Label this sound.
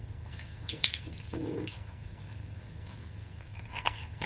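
knife sheath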